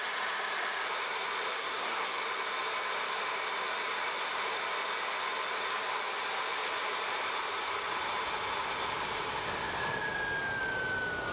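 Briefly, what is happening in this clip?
Onboard sound of a CARF J10 RC jet in flight: the engine's steady whine.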